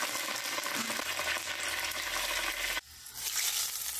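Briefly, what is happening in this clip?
Hot oil sizzling hard in a small tempering pan as chillies fry for a tadka, with spells of rhythmic stirring strokes before and after the main sizzle.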